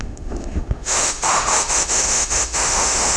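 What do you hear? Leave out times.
Small clicks and scrapes as a hand screwdriver drives the clip screws into a wooden ground-glass holder.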